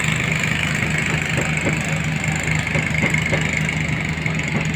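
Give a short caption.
RF-10 boat engine of a new skipjack fishing boat running on its test run.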